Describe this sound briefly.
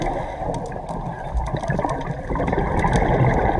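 Scuba regulator breathing heard underwater.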